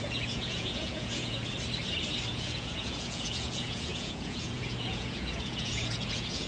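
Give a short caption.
A flock of budgerigars chattering and chirping continuously, many birds calling over one another.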